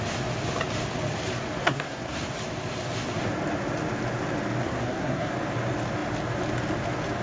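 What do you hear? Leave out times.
Fern shoots stir-frying in hot oil in a pan: steady sizzling with frequent short scrapes and clicks of a spatula stirring. The cooker hood fan runs underneath.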